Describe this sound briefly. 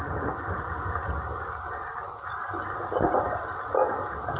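Lightly boiled green peas frying gently in oil and butter in a metal kadhai.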